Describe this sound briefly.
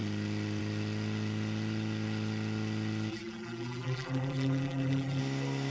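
Portable fire pump engine running at high revs, driving water through the attack hoses.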